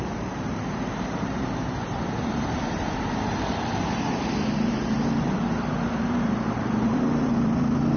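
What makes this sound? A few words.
road traffic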